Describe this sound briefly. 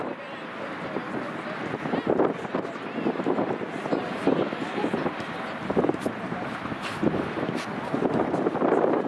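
Distant voices of soccer players and sideline spectators calling out across an outdoor pitch, over a steady rush of wind on the microphone.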